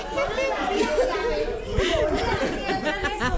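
A group of people talking over one another and laughing.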